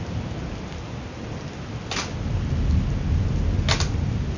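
Thunder rumbling over steady rain, the rumble building in loudness from about halfway through. Two short sharp crackles stand out, one about halfway and one near the end.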